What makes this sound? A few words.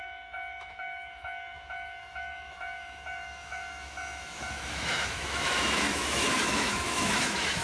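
level crossing bell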